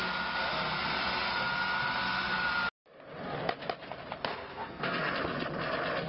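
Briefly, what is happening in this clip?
Hetzer tank destroyer (Swiss postwar G13) driving, its engine running with a note that slides up and down, together with the noise of its tracks.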